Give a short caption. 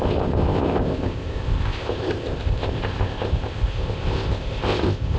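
Mountain bike riding down a trail: wind rushing over the microphone, with tyre roar and scattered short knocks and rattles from the bike over rough ground.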